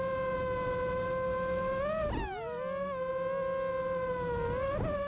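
Motor and propeller whine of a radio-controlled aircraft heard from its onboard camera: a loud, steady high whine that cuts in suddenly. It dips sharply in pitch and comes back up three times, near the middle and twice near the end, as the throttle is changed.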